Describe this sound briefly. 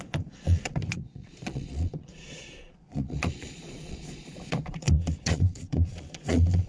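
Plastic door trim and mirror-switch panel of a VW T4 van being pried and handled while a mirror's plug connectors are worked loose: irregular clicks, knocks and rustling.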